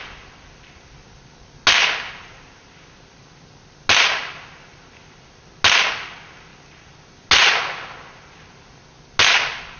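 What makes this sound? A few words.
gunshot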